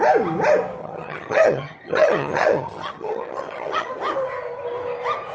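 Dog whining and yipping: a quick run of short cries that rise and fall in pitch over the first three seconds, then thinner, higher whines.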